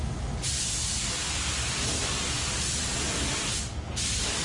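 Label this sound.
spray gun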